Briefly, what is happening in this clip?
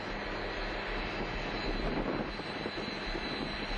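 Combine harvester running: a loud, steady drone of engine and threshing machinery with a thin high whine over it.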